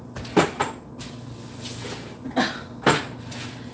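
Three short knocks from someone cleaning up shattered glass in a kitchen: one about half a second in, then two close together near the end, over a low steady hum.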